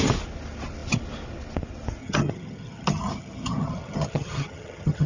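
Handling noise from work under a car's dashboard: a series of scattered sharp clicks and knocks, as hands and the camera brush against the plastic trim.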